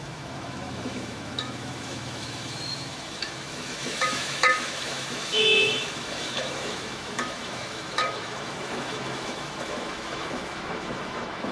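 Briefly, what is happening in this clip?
Steel ladle stirring chicken masala in an aluminium pot over a wood fire, with scattered clinks and scrapes of metal on metal over a steady sizzle. A short tooting tone.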